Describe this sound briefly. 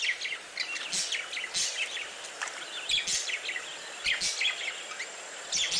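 Budgerigars chirping and chattering in quick, bright calls.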